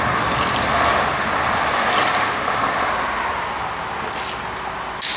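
Click-type torque wrench ratcheting a connecting-rod big-end cap bolt in short strokes, then breaking with a sharp click near the end: the 20 Nm first-stage torque has been reached.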